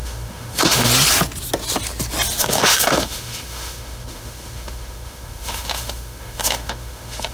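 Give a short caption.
Plastic DVD cases scraping and rubbing against one another as they are pushed aside and pulled from a shelf. The sound comes in a few short bursts.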